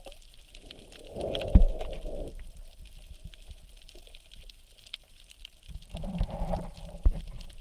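Muffled water sound from a camera held just under the sea surface: water sloshing and gurgling in two swells about four seconds apart, with a few low knocks and faint scattered clicking.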